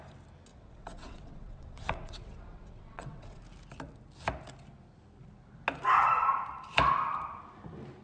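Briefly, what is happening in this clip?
Kitchen knife cutting peeled kohlrabi on a wooden cutting board.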